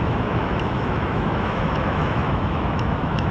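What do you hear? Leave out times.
Steady outdoor background rumble, like distant city traffic.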